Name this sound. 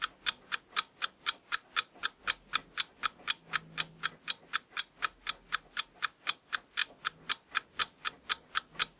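alarm clock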